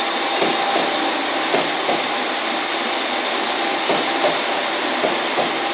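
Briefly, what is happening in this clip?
JR Shikoku 2000 series diesel tilting express passing at speed: steady diesel engine and running noise, with wheels clicking over rail joints in quick pairs as each bogie crosses.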